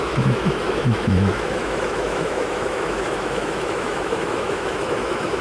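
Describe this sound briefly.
Shallow stream running over stones, a steady babble of flowing water.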